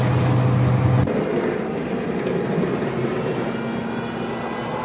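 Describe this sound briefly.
Wheel loader's diesel engine and its front-mounted snowblower attachment running steadily under load while blowing snow, a loud, even hum with a dense rush on top.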